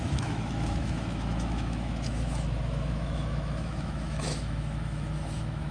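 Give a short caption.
Steady low hum of a vehicle engine running nearby, fading slowly, with a couple of sharp clicks.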